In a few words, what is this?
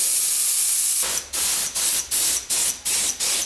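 hiss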